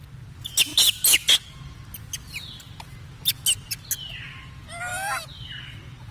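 High-pitched animal calls: a quick cluster of sharp chirps about half a second in, then several high squeals that fall in pitch and a short rapid warbling call a little past the middle, over a steady low hum.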